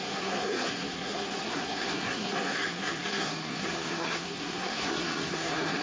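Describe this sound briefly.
Walk-behind stump grinder running under load, its cutting wheel grinding out a golden cane palm cluster. The engine's pitch dips and recovers over and over as the wheel bites, with short bursts of chipping noise.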